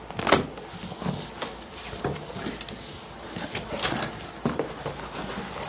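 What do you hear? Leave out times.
Cardboard shipping box being opened by hand.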